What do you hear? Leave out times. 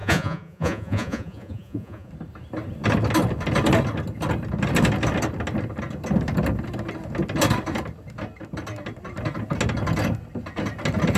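Metal clanking and rattling of a trailer being handled and hooked up.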